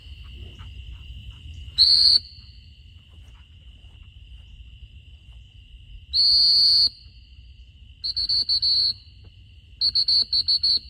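Retriever-training whistle: a short blast, then a longer blast, then two runs of rapid short pips near the end, blown as commands to a dog running a blind retrieve. A steady high insect chirring runs underneath.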